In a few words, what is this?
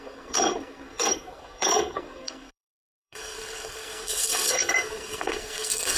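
hammer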